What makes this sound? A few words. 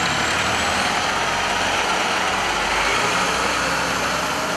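fire engine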